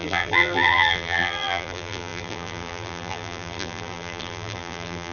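A rooster crowing once: a string of rising-and-falling notes lasting about two seconds, loudest in the middle and trailing off at the end.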